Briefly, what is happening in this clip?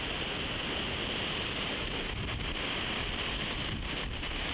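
Heavy surf breaking, a steady roar of waves, with wind buffeting the microphone.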